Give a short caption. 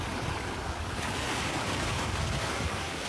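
Small sea waves washing up onto a sandy beach.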